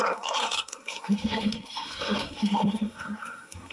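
Foil blind-bag wrapper crinkling in fits and starts as hands work it open.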